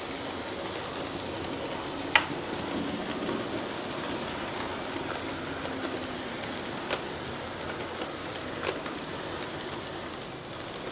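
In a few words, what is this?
model train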